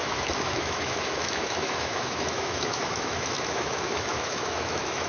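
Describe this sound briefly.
Steady rain falling, an even hiss with many small drop clicks scattered through it.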